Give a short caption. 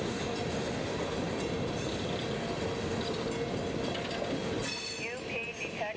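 A loaded Union Pacific coal train passing close by at a grade crossing.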